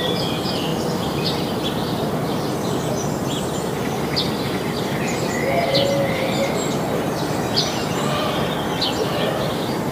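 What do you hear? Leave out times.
Rural outdoor ambience: several small birds chirping and calling over a steady, faint background hiss.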